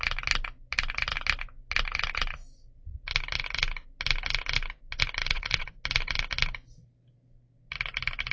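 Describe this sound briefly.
Typing on a KiiBOOM Loop65 aluminium 65% mechanical keyboard with KiiBOOM Matcha Latte linear switches and dye-sub PBT Cherry-profile keycaps.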